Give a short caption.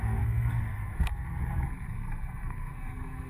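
Turbocharged 2.0-litre flat-four of a 1998 Subaru Impreza WRX STI Type R, heard inside the cabin, revving hard and climbing through the gears in a 0-100 km/h acceleration run.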